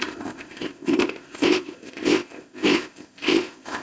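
A person chewing a mouthful of crunchy cheddar snack mix with pretzel pieces: a steady run of about seven crunches, one every half second or so.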